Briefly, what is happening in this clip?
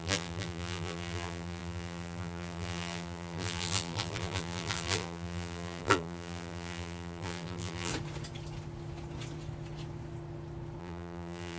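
Rustling and scattered light clicks of aluminium foil being handled as a foil-wrapped pork butt is unwrapped on a kettle grill, over a steady low hum.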